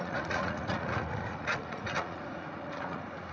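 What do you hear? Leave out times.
JCB JS215 tracked excavator's diesel engine running steadily under work, with a series of sharp metallic clanks and knocks from the bucket and boom as it digs through snow.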